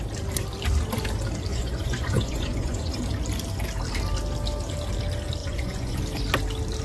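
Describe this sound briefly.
Bonsai scissors trimming a Chinese elm, giving a few faint snips over a steady water-like hiss.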